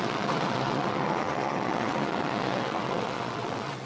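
A bus passing along a street: its engine and tyre noise swell to a peak and then fade.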